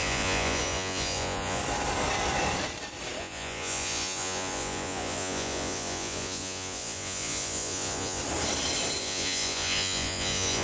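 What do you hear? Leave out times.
Autorack freight cars rolling past: a steady rumble of steel wheels on rail.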